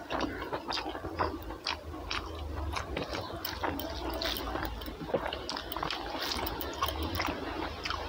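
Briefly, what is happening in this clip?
A person chewing and biting food close to the microphone, eating rice and crisp fried pakoras by hand: a faint, irregular run of small wet mouth clicks, smacks and crunches.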